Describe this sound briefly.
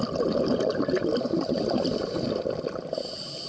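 Scuba breathing through a regulator underwater.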